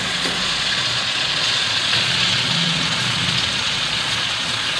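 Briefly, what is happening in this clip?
Chopped onion, tomato and green chilli sizzling steadily in ghee in a frying pan over a gas flame, stirred with a wooden spatula.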